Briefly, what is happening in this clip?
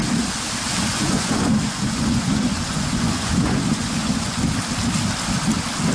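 Wind buffeting a camera microphone that has no windscreen: a loud, fluttering low rumble under a steady hiss.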